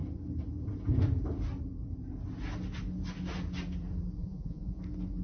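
Old elevator car running, a steady low hum from the drive with scattered clicks and rattles from the car and its folding metal cabin doors.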